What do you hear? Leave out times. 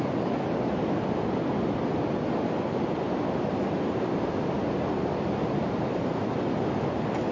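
Steady rush of ocean surf and wind on an open beach, an even roar with no breaks or changes.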